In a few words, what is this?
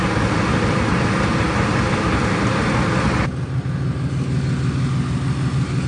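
engine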